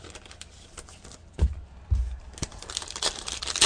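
Foil wrapper of a trading card pack crinkling and tearing as gloved hands rip it open, building up in the second half and loudest near the end. A soft thump about one and a half seconds in.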